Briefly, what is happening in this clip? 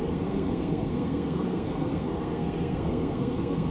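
Inside an MRT-3 light-rail car running along the elevated track: a steady rumble of the moving train.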